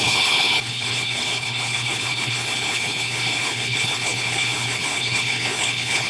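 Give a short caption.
Tormek T8 wet grinder running while its diamond truing tool is fed across the spinning water stone to flatten the unevenly worn stone: a steady motor hum under a scraping rasp.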